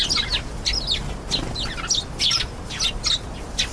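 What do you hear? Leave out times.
Domestic canary singing.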